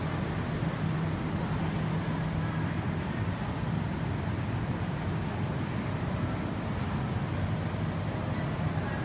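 Fresh pho noodle production-line machinery running steadily, a constant mechanical noise with a steady low hum underneath.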